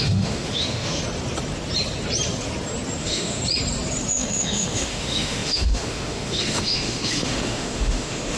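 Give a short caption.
Small birds chirping outdoors, many short high calls scattered throughout, with a few brief low thumps.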